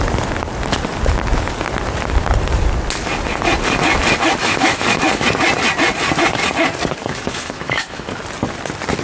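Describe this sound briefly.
Rain pattering on plastic sheeting, mixed with the crinkling and rustling of the wet plastic being handled and scattered knocks and scrapes.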